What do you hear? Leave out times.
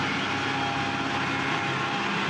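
Kubota tractor's diesel engine running while its front loader works, its pitch rising and falling as the engine speed changes, with voices in the background.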